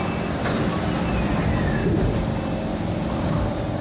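Kawasaki C151 train's doors sliding shut, meeting with a thump about two seconds in, over the steady hum of the stopped train's cabin.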